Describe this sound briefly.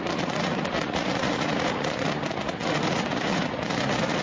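Fireworks display at full barrage: shells and fountains firing and bursting in a dense, continuous crackle of rapid reports with no pause.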